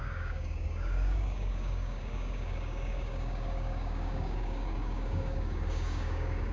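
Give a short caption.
Recycling garbage truck's engine running steadily.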